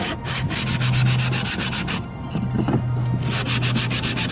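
Sandpaper wrapped around a wooden block being rubbed by hand along a wooden chair rail. The quick back-and-forth strokes come about five a second, with a pause of about a second midway before the sanding resumes.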